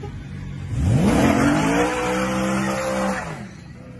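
A BMW coupe launching hard: about a second in the engine revs sharply up and holds high revs while the tyres squeal as they spin, then the sound drops away near the end as the car pulls off.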